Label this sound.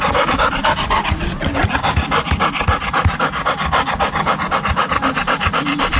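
dog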